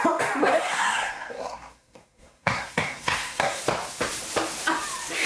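People laughing, then after a short pause a run of sharp, rapid coughs.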